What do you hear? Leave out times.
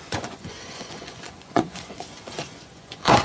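Long-handled splitting axe striking firewood rounds.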